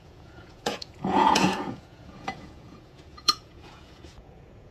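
A spatula scooping rice in a frying pan, with utensil clicks and clinks against cookware. The loudest part is a scrape of about a second, a little over a second in. A sharp, ringing clink comes about three and a half seconds in.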